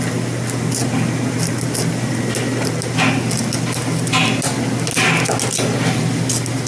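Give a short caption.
Lock pick scraping and clicking against the sliders inside a Vidmar slider lock.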